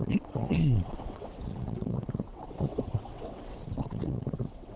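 Inflatable boat under way on a small river: a few creaking squeaks that slide down in pitch in the first second, then quieter knocks and water noise against the hull.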